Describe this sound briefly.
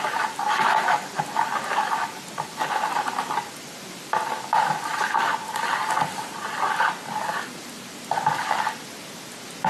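Metal spoon stirring raspberry jelly mixture in a bowl, clinking and scraping against the bowl's sides in an irregular rhythm.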